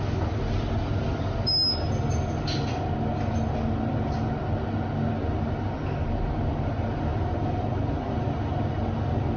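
Schindler 5000 machine-room-less lift car: a short high beep about one and a half seconds in as the glass doors shut, then the car travelling with a steady low hum and a faint steady whine from the drive.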